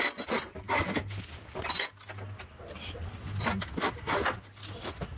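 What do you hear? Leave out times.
Irregular knocks, taps and scrapes of plywood and block-board pieces and hand tools being handled and marked during carpentry, over an on-and-off low hum.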